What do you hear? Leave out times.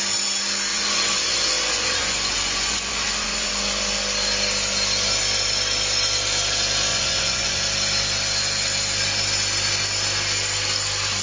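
Automatic screw-and-washer assembly machine running: its vibratory bowl feeders hum steadily under a dense hiss of rattling parts.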